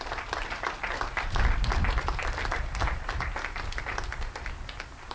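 An audience applauding: many hands clapping in a dense patter that thins out near the end.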